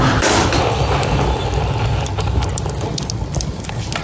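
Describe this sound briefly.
Dry stalks and straw burning in the firebox of a wood-fired stove, crackling faintly with scattered small clicks.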